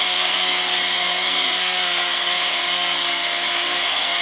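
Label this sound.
blender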